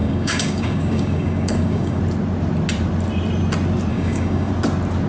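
Light clicks and clinks of dishes at a meal table while someone eats: about five short, separate clicks spread over the seconds, over a steady low hum.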